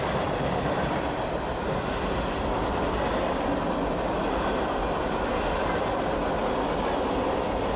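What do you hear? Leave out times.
A Nathan K5LA five-chime air horn on a CSX GE AC44CW freight locomotive sounds a long blast.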